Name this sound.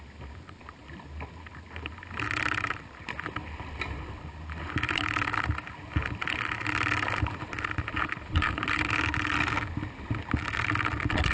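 underwater water noise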